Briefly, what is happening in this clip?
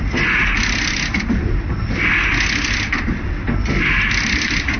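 Hexagonal wire mesh weaving machine running.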